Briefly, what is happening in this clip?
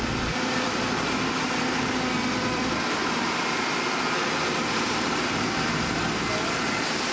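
Samsung wheeled excavator's diesel engine running steadily under working load as it digs and swings loads of dirt into a dump truck.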